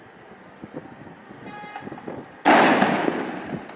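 A single loud bang about two-thirds of the way in, cutting in suddenly and fading away over about a second.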